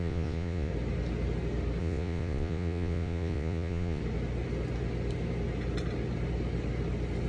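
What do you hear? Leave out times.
Steady low background hum, even and unchanging, with a couple of faint ticks.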